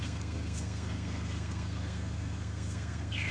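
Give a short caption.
A steady low engine-like drone, even and unchanging.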